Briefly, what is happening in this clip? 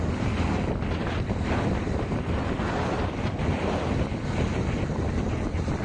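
Wind buffeting the microphone of a moving motorcycle at speed, a steady rushing noise, with a low, steady engine hum underneath.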